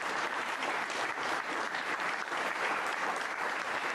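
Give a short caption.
Audience applauding, a dense and steady clapping of many hands.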